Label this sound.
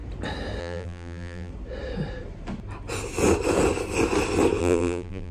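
noodle slurping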